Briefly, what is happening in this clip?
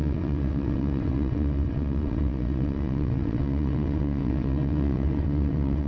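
Steady cabin noise of a Boeing 737-900ER rolling on the ground: the hum of its CFM56-7B turbofans mixed with low rumble from the wheels on the pavement, heard inside the cabin.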